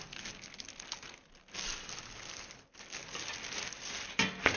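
Thin clear plastic bag crinkling and rustling as a stainless steel dish rack is pushed back into it. The sound pauses briefly a couple of times, with a few sharper crackles near the end.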